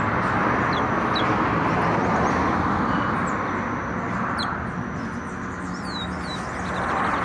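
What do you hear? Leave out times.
Towa-towa (chestnut-bellied seed finch) singing in its cage.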